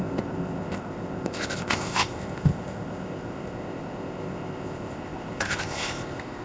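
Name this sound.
ice eating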